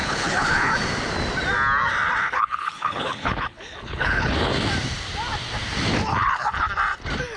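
Two teenage riders on a slingshot ride shrieking with laughter, their voices wavering and shaking, with wind rushing over the onboard camera's microphone.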